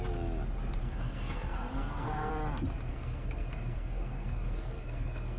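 Cattle mooing: one call tailing off just under half a second in, then a second call, rising and falling, from about one and a half to two and a half seconds in. A steady low rumble of the pickup truck creeping along runs underneath.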